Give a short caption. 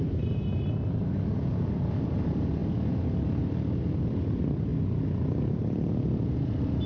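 Small-displacement motorcycles riding in a group, their engines running steadily, with pitch rising and falling several times as they accelerate and shift.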